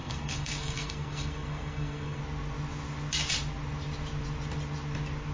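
Small clicks of bird identification leg rings being slid off a string and set down on a hard worktop, with a louder pair of clicks about three seconds in, over a steady mechanical hum.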